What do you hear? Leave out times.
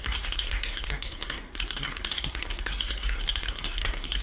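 Fast two-handed typing on a custom mechanical keyboard (KFE CE, top-mounted polycarbonate plate) with lubed C3 Equalz Banana Split linear switches and GMK keycaps. A few separate key presses come first.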